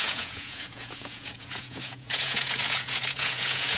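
Tissue paper crinkling and rustling as a sneaker is unwrapped from its shoebox, louder from about halfway through.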